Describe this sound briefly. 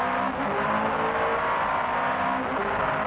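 Nissan R90CK's 3.5-litre twin-turbo V8, running its wastegates stuck shut, pulling hard along a straight, heard from inside the cockpit. Its pitch climbs slowly and steadily.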